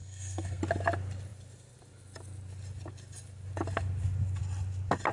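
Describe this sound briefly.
Cherry wood boards being handled and set back together in a stack, knocking and clacking against each other several times.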